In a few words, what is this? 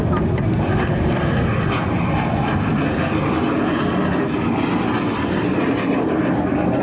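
jet aircraft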